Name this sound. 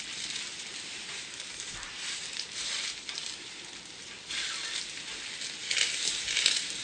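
frying pan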